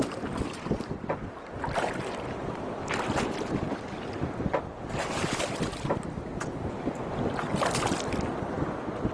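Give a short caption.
Wind buffeting the microphone over choppy sea.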